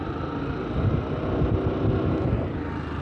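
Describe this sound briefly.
Motorcycle engine running while riding along.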